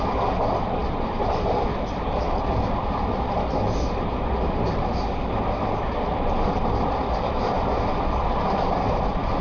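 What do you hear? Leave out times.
Running noise of a JR West 223 series 2500 subseries electric train heard inside the passenger car: a steady rumble of wheels on rail.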